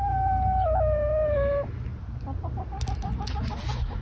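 Barred rooster ending a crow with a long held note that steps down and falls in pitch, then clucking in a quick run of short notes, about four a second.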